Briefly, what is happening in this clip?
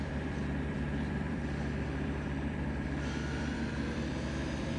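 XCMG mini excavator's engine running steadily under load as the machine moves and works its boom.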